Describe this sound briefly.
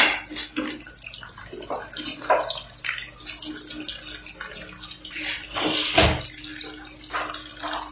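Chopped tomatoes, onions and green chillies sizzling in hot oil in a kadai, with scattered crackles and pops.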